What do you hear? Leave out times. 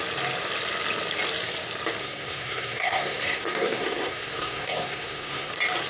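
Chopped onion, green chilli and tomato sizzling in hot oil in a pressure cooker, with a steady hiss, while a metal ladle stirs them and clacks and scrapes against the pot.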